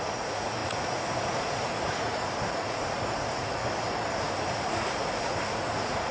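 Steady, high-pitched drone of an insect chorus, with one sharp click about half a second in.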